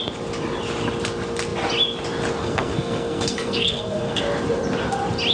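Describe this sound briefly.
A bird calling outside.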